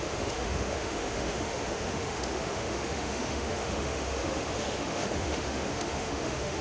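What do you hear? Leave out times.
Steady rush of a river flowing over stones, with a few faint small clicks.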